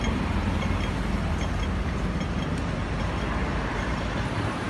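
Urban street traffic noise, with a taxi driving past through the junction: a steady low rumble of engines and tyres that eases near the end.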